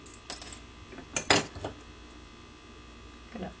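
Small metal clicks and taps of chain nose pliers handling a small piece of bent sheet metal: a few sharp clicks in the first two seconds, the loudest about one and a half seconds in.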